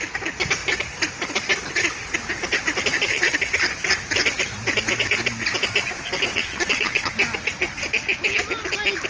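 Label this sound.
duck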